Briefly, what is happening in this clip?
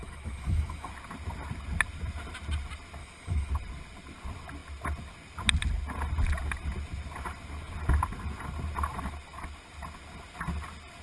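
Whitewater rapids rushing around a canoe's hull, with water splashing against the covered deck. A low, uneven rumble surges and fades, and frequent sharp clicks and knocks are scattered throughout.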